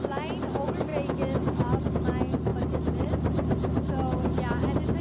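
Helicopter running close by: a rapid, even chop of the rotor blades over a steady low engine hum.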